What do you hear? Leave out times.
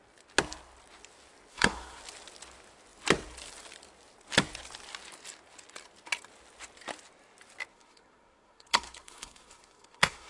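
Hatchet chopping and splitting a short log into kindling.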